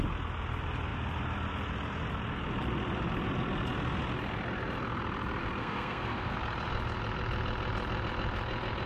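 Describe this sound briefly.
A 12-valve 5.9 Cummins turbo diesel running steadily at high idle, held up by a throttle cable pulled from a switch in the cab.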